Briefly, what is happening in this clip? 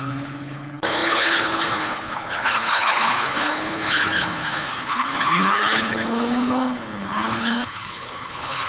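Drift cars' engines revving hard, the pitch sweeping up and down repeatedly, with tyres squealing as the cars slide through corners.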